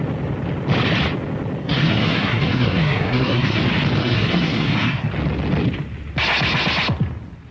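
Battle sound of machine-gun fire in rapid bursts, the longest lasting about three seconds, mixed with booms of explosions. It dies away near the end.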